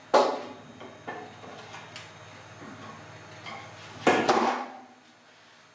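Wooden knocks and clatter of 2x4 timbers being handled and fitted against the ceiling framing: a sharp knock about half a second in, a few lighter taps, and a louder cluster of knocks just after four seconds.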